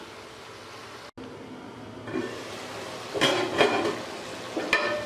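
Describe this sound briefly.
Chicken and potato curry base frying and sizzling in an aluminium pot, at the bhuna stage of cooking until the potatoes soften.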